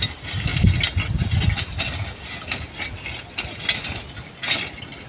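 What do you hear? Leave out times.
Hand rake dragged through dry, cloddy soil in short strokes, its tines scratching and crunching over the clods as it covers broadcast onion seed.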